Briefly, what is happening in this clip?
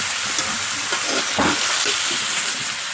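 Meat and vegetables sizzling in a wok over a wood fire while a metal spatula stirs, scraping and clicking against the pan.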